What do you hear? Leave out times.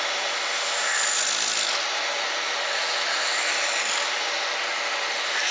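Vacuum cleaner running steadily, drawing air through the open end of its hose wand; the rush of air shifts in level and pitch several times as the opening is covered and uncovered by a mouth and hand.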